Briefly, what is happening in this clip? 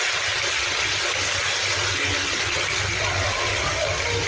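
Vegetable pieces sizzling loudly in hot oil in a kadai, just after being dropped in. The sizzle eases slowly.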